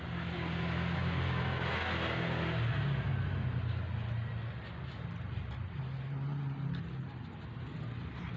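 A motor vehicle's engine running close by, its noise swelling to a peak about one and a half to two and a half seconds in as it passes and then fading, over a steady low engine hum.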